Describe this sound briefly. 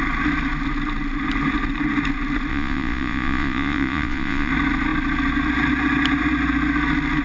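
Kawasaki KLR650's single-cylinder engine running steadily at an even trail pace.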